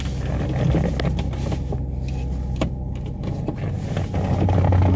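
2009 Dodge Grand Caravan's V6 engine idling, a steady low hum heard from inside the cabin, growing a little louder near the end, with a few faint clicks over it.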